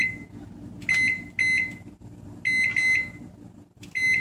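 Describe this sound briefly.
Microwave oven keypad beeping as its buttons are pressed to set a timer: about eight short, high beeps in small groups, over a low steady hum.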